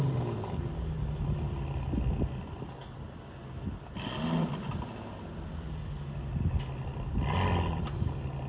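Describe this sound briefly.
Aston Martin V12 test cars idling and being revved.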